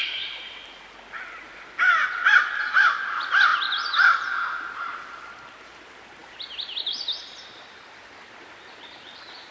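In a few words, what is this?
birds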